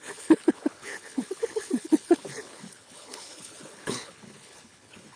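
Water sloshing and splashing as a wet fishing net is hauled up by someone wading in shallow water: a quick run of short sloshes in the first half and a single sharp knock about three and a half seconds in.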